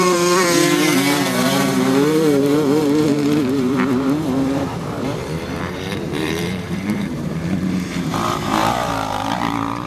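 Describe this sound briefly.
Motocross dirt bikes racing, their engines revving up and down through the gears as they go by, several at once.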